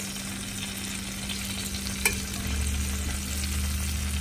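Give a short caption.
Hot butter and beef-fat drippings sizzling in a roasting pan as a metal spoon bastes them over a bone-in ribeye steak.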